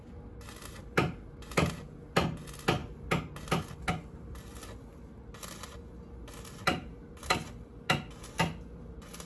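Hammer blows struck at irregular half-second intervals: a run of about eight in the first half, then five more near the end, over a faint steady hum.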